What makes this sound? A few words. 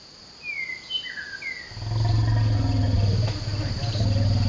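elephant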